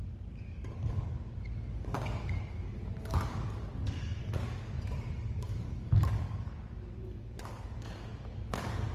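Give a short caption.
A badminton rally.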